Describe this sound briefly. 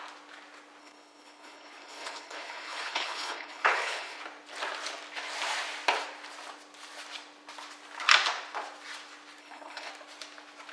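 Paper rustling as sheets and receipts are pulled from a cardboard accordion file and handled, with a few sharp taps as bundles and the folder are set down on a wooden tabletop.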